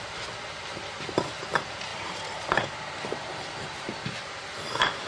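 Paving bricks clinking and knocking against each other as they are lifted from a stack and set in place by hand. A few sharp, short clinks are spread through the clip, the loudest about four and a half seconds in.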